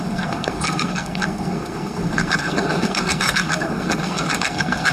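Spinning reel being cranked to retrieve a lure: faint, irregular ticking and clicking from the reel, getting busier about halfway through.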